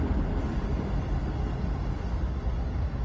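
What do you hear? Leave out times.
Class 158 diesel multiple unit running into a station platform.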